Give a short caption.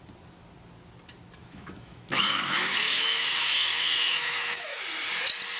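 A few light clicks and knocks.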